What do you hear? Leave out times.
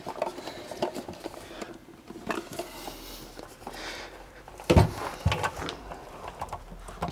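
Irregular clicks, taps and light knocks of hands working cables into a plastic consumer unit enclosure, with a few louder knocks.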